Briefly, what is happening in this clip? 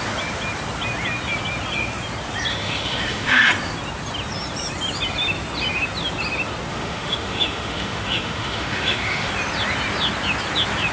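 Many small birds chirping over a steady background hiss of outdoor ambience.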